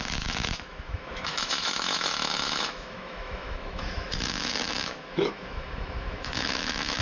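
Electric arc welder crackling in four short bursts of about a second each as steel square tubing is tack-welded at the frame joints.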